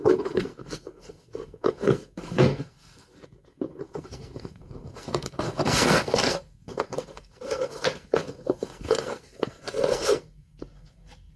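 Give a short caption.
Hands unboxing a rigid cardboard gift box: a ribbon being untied and pulled, scattered taps and knocks on the cardboard, and scraping and rustling as the drawer-style box slides open and a paper envelope is handled.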